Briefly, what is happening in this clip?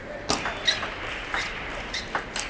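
Table tennis ball struck by rackets and bouncing on the table during a rally.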